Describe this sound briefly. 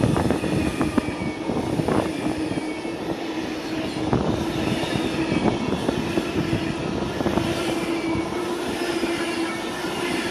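Belgian intercity train's coaches rolling past close by: steady running noise with a hum, the wheels knocking over rail joints and a faint squeal.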